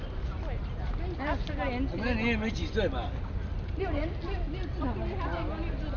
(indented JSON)
{
  "title": "本東倉庫, Yancheng Dist., Kaohsiung City - Light rail tram running",
  "date": "2018-03-30 17:05:00",
  "description": "Circular Line (KLRT), Traffic sound, birds sound, Tourists, light rail transit, Light rail tram running\nBinaural recordings, Sony PCM D100+ Soundman OKM II",
  "latitude": "22.62",
  "longitude": "120.28",
  "altitude": "4",
  "timezone": "Asia/Taipei"
}